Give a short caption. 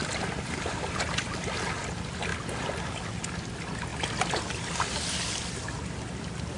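Sea waves washing on the shore over a steady low hum.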